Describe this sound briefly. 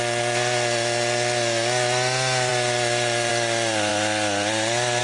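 Large two-stroke chainsaw running at full throttle through a long lengthwise rip cut in a log on a chainsaw mill, its engine note steady under load with the chain cutting wood.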